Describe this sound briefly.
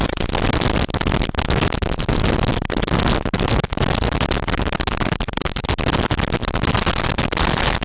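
Loud, steady wind rush and buffeting on a motorcycle-mounted camera's microphone while riding at speed, with the motorcycle's running and road noise mixed underneath and many small crackles through it.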